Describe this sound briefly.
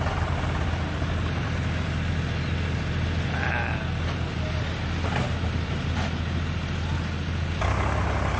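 Eicher 485 tractor's diesel engine running hard under load as it strains to pull a heavily loaded brick trolley, front end rearing up.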